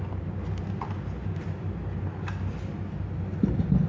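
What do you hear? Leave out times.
Hard plastic knocks and clicks as the dust box is pushed onto a Parkside PBS 600 A1 belt sander and the tool is handled.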